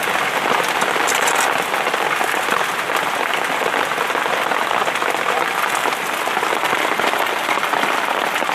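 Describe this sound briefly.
Steady rain falling, a dense even hiss.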